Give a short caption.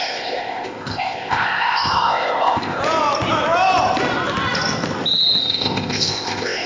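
Basketball bouncing on a hardwood gym floor during live play, with indistinct shouting voices from players and spectators, all ringing in a large gym.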